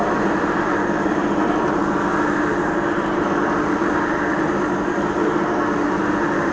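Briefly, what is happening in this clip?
Duplex steam cleaner running on its high steam setting, a steady hum with hiss as the microfiber head is worked over the carpet.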